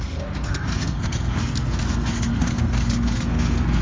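A horse's hooves beating at a trot on sand arena footing: a continuous run of clip-clop hoofbeats.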